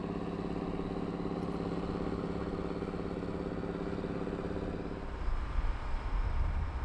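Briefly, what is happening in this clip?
A Steiger Cougar II articulated tractor's diesel engine runs steadily under load, pulling a tillage implement.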